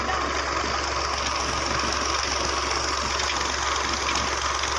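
Steady rush of water pouring into a pond and churning the surface, over a constant low engine hum.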